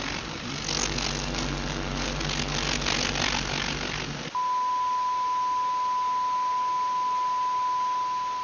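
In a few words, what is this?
test tone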